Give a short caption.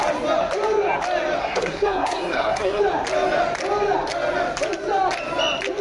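Mikoshi carriers shouting a rhythmic festival chant in unison as they bear a portable shrine.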